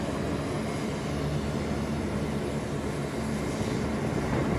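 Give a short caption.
Lockheed C-130J Super Hercules taxiing, its four Rolls-Royce AE 2100 turboprop engines running with a steady propeller drone and a high, steady whine.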